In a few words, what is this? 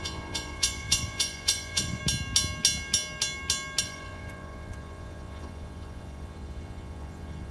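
crossing bell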